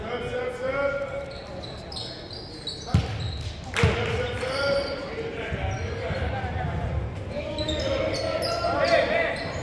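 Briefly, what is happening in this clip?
Basketball bouncing on a hardwood gym floor, a few sharp bounces standing out, amid the echoing voices and calls of players and spectators in a large gym.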